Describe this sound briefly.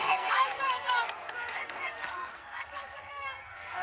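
Basketball game sounds in an arena: a ball dribbled on the hardwood court amid players' and spectators' shouts.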